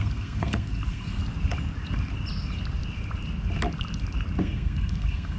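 Kayak fishing on calm water: a steady low rumble with a few faint knocks and clicks from the kayak and the spinning reel as a lure is reeled in, and a faint steady pulsing chirr in the background.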